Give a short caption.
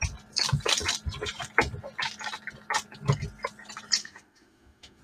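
Foil trading-card pack wrapper crinkling as the cards are handled.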